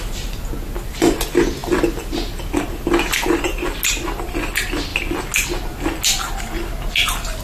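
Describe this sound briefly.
A crunchy bite into a slice of raw green Indian mango.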